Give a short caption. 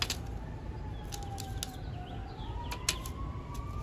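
A siren wailing.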